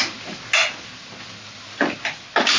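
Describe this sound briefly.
A 2020 Toyota Tacoma's plastic grille assembly being pushed back onto the truck, its bottom tabs knocking and clicking into their slots. It is a string of sharp plastic knocks and rattles.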